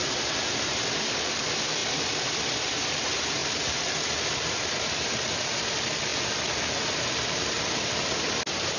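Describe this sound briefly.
Artificial garden waterfall heard close up.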